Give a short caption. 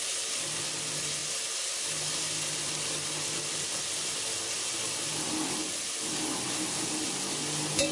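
Tomato wedges and shallots sizzling steadily in hot oil in a pot, with tongs turning them and clicking against the pot a few times.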